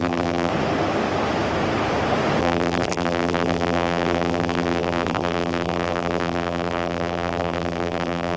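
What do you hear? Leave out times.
Low ocean surf breaking and washing onto the beach: a steady rushing wash that swells and eases slowly.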